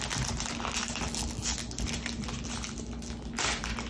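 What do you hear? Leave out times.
Foil booster-pack wrapper crinkling and trading cards rustling as they are handled.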